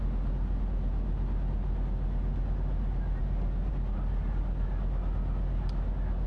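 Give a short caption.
Steady low hum of an idling diesel engine, mixed with fuel rushing through a high-flow diesel nozzle into a semi-truck's tank.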